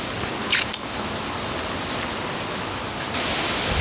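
Two brief, sharp clicks close together a little under a second in, over a steady faint background hiss.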